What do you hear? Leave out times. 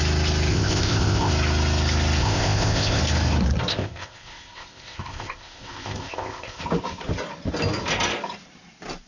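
Water pump humming while the faucet runs water into the sink.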